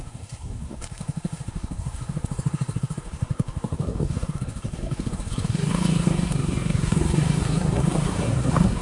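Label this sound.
motorcycle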